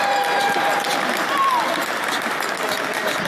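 Audience applauding: many scattered hand claps over crowd noise.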